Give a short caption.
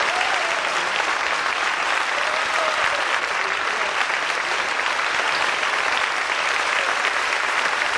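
Audience applauding steadily after a performance, a dense clapping that keeps an even level throughout.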